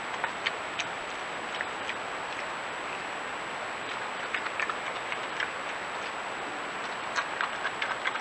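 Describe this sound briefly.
European badger crunching peanuts.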